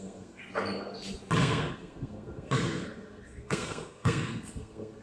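Basketball from a jump shot coming down and bouncing repeatedly on a concrete court: a string of thuds spaced roughly a second apart, the loudest about one and a half seconds in.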